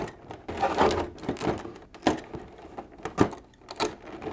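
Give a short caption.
Plastic packaging bags crinkling and rustling in bursts as toy figures are pulled out of them, with irregular clicks and crackles.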